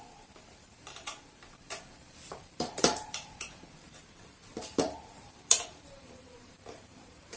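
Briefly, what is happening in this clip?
Scattered clinks and knocks of a bicycle wheel's metal rim and spokes as a Kenda folding-bike tyre is worked onto the rim by hand, some knocks ringing briefly.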